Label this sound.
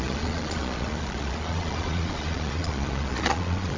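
traffic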